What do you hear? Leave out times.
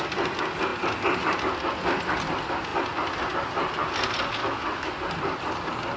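Model steam locomotive running along the layout's track.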